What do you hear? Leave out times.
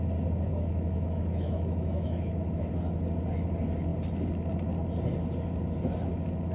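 Steady running noise heard inside a limited express train carriage under way: a low, even hum with the rumble of wheels on the rails.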